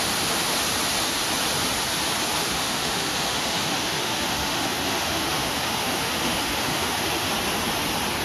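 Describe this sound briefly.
Hartnett Falls pouring into its plunge pool: a steady, loud rush of falling water.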